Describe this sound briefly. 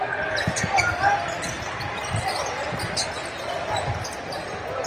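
Basketballs bouncing on a hardwood gym floor, with many sharp dribble strokes through the whole stretch, under the indistinct voices of players and spectators, echoing in a large hall.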